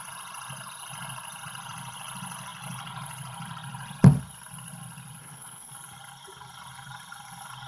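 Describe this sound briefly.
Fidget spinner whirring steadily as it spins.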